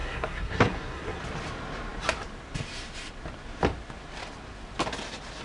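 About five separate sharp knocks and clicks, roughly a second apart, as a heat-formed sheet of PVC foam board is handled and knocked against a metal-topped workbench.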